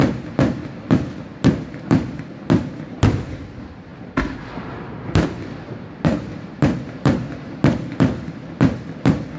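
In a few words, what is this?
fireworks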